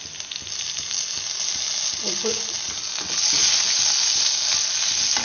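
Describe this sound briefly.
Oil sizzling steadily in a nonstick kadai as shallots, curry leaves and dried red chillies fry for a tempering, with a few sharp taps of a wooden spatula on the pan.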